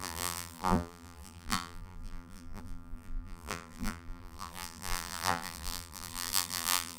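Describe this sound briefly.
Plastic wrapping being torn and peeled off a small cardboard trading-card box, with crinkling and a few sharp clicks and knocks as the box is handled and opened.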